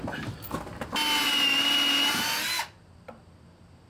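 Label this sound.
cordless drill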